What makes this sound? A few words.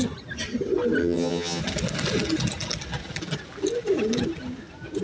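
francolin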